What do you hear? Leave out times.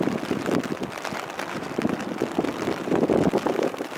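Jet airliner engines at takeoff thrust: a rough, crackling roar, heard through rain and wind on the microphone.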